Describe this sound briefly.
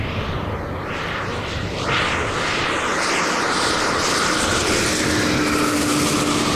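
Electric-powered 86-inch RC Skyraider model making a low pass.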